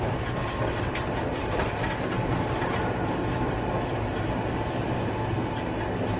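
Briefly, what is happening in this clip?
Cab of a diesel locomotive under way: the engine drones steadily while the wheels clatter over rail joints and points.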